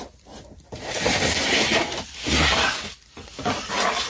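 Scraping and rustling of a plastic tray being pulled out over the floor of a cat feeding box and lifted away, loudest about two and a half seconds in with a low bump.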